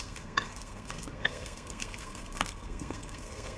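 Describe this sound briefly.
Wooden spoon stirring and mixing rice into a saucy braised pork dish on a ceramic plate.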